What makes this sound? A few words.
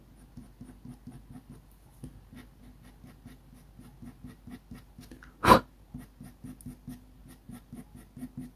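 scraping tool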